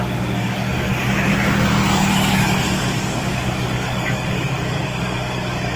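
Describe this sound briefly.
Steady low drone of a Komatsu PC78UU mini excavator's diesel engine working. Two road vehicles pass close by, each swelling and fading.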